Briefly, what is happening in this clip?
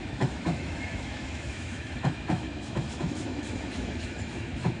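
Passenger train hauled by an electric locomotive running through a station.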